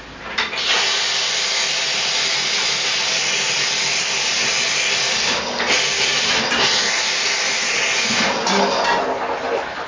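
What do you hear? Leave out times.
Two sharp knocks.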